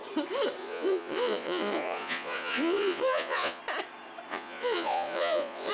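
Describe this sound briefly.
A baby of about seven months laughing hard, a long string of short, high laughs one after another.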